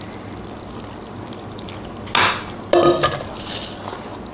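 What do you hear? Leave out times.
A stainless steel mixing bowl set down on a stone countertop.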